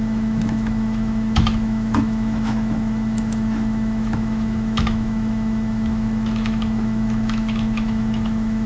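Typing on a computer keyboard: scattered, irregular key clicks, a few of them louder, over a steady low electrical hum.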